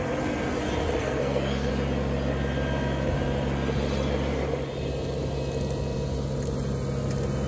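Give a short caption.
Compact tractor engine running at a steady speed, its note shifting slightly a few times.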